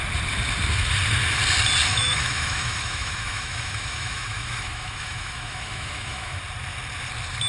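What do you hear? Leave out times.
Wind rushing over a camera's microphone during a parachute descent under an open canopy: a steady low rumble and hiss that swells and eases in gusts.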